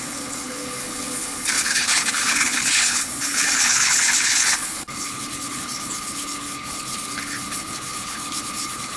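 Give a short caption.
Rag rubbing wipe-on polyurethane onto a large red oak bowl spinning on the lathe.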